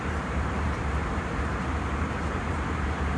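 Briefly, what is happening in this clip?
Steady cabin noise of an Airbus A321 airliner: a low engine rumble under an even rush of air.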